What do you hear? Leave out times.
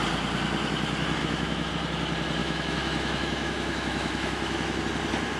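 MÁV M43 diesel-hydraulic shunting locomotive, a heavily worn example, pulling away with a passenger coach.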